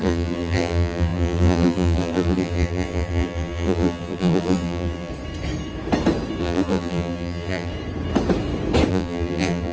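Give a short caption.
Freight train cars rolling past, a steady rumble with wheels clicking repeatedly over rail joints.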